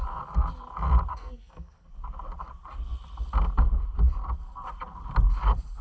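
Wind rumbling on the microphone of a snowmobile-mounted camera, with irregular knocks and rustling as a child in a helmet and snowsuit shifts about on the stopped sled and climbs off.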